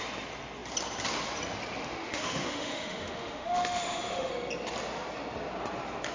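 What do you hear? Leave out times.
Badminton rallies: repeated sharp racket strikes on the shuttlecock and short shoe squeaks on the court floor, over steady background chatter.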